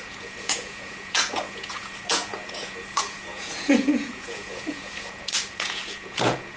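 A series of sharp clicks, about ten, irregularly spaced a half-second to a second apart, with a brief vocal sound about halfway through.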